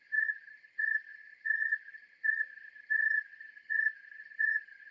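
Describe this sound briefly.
Tree cricket singing.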